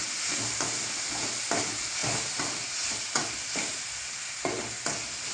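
Metal spatula stirring and scraping through vegetables in a metal kadai, about twice a second, over a steady sizzle of oil. Adamant creeper (pirandai), tomatoes, small onions and dried red chillies are being sautéed for a thuvayal (chutney) before grinding.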